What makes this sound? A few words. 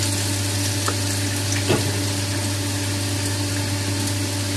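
frying pan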